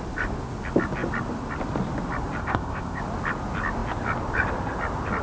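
Several ducks quacking: a loose chorus of short, irregular calls, several a second, with one knock about a second in.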